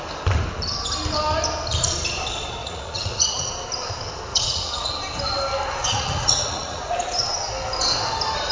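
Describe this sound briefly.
Live high school basketball game sound in a gym: a ball bouncing on the hardwood court and a crowd chattering.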